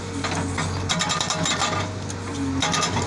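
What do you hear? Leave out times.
SB43 hydraulic rock breaker on a JCB 3DX backhoe hammering rock in rapid strings of blows, over the steady hum of the machine's diesel engine.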